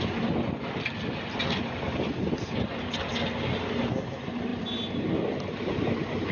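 Tractor engine running steadily while the tractor drives along with its trailer, heard close up from the driver's seat.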